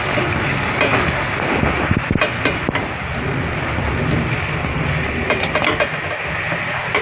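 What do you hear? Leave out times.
Spring-roll-wrapped banana sticks deep-frying in hot oil with a steady sizzle. Metal tongs clink several times against a perforated metal skimmer and the pot as the golden-brown sticks are lifted out.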